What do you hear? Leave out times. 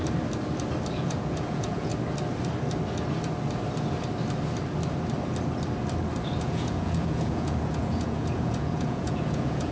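Turbo convection oven running.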